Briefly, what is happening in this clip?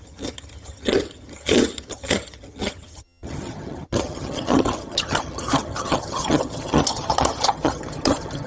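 Close-up mouth sounds of someone biting, crunching and chewing frozen shaved ice in quick, irregular crunches.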